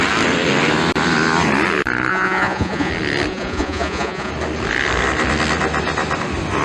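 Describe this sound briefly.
250cc motocross bikes racing on a dirt track, their engines revving up and dropping back again and again as they take the corners and jumps, with more than one bike heard at once.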